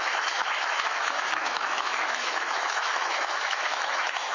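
A group of teenage pupils applauding: steady, dense clapping.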